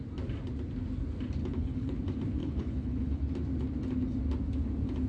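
Steady low rumble of a city bus's engine and tyres on the road, heard from inside the moving bus, with a constant droning hum.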